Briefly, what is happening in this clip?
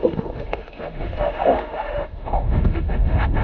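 Water rushing, gurgling and splashing around a hand-held camera as it moves between underwater and the surface, with many irregular knocks and scrapes against the camera.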